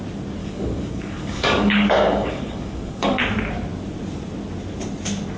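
A pool cue strikes the cue ball, followed by sharp clicks of billiard balls colliding about one and a half seconds in, then another pair of ball clicks about a second and a half later.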